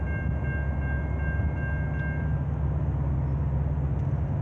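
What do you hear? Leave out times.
Diesel locomotives of an approaching freight train, still out of sight, running with a steady low engine drone.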